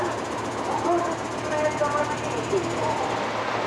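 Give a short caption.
Crowd of people talking and calling out.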